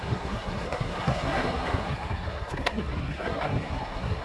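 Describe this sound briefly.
Shallow river water rushing and rippling around a moving canoe, with gusty wind rumbling on the microphone.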